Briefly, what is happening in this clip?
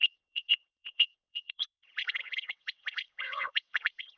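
Common quail calling.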